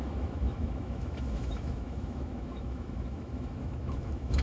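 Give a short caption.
Road and engine noise inside a moving Ford Crown Victoria: a steady low rumble.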